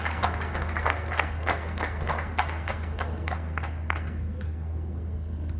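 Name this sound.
applause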